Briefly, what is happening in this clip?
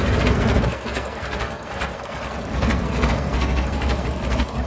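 Suzuki F6A three-cylinder engine running roughly while still cold after a hard morning start.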